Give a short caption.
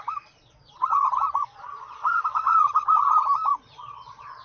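Zebra doves (perkutut) cooing.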